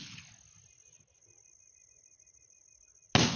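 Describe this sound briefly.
Cock Blossom skyshot aerial firework firing.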